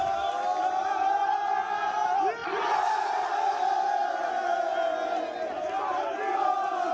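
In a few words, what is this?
team cheering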